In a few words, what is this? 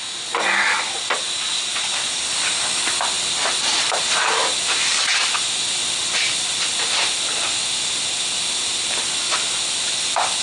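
air hose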